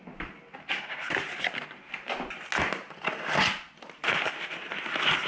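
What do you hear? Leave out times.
Plastic packaging and bubble wrap being torn open and crinkled by hand, among irregular clicks and scrapes of parts being handled.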